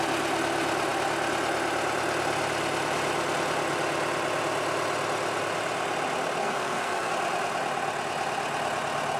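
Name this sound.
diesel locomotive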